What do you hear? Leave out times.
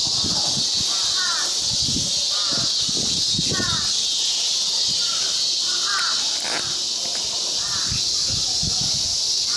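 Steady high buzzing of cicadas in summer, with crows cawing repeatedly over it.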